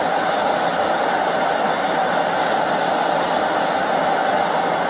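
A patrol car's engine idling: a steady, unchanging noise with a constant hiss above it.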